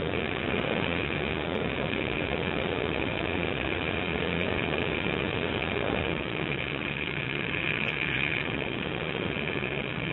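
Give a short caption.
Model airplane's motor and propeller running steadily in flight, heard from a camera mounted on the airframe, with a steady hum and rushing noise.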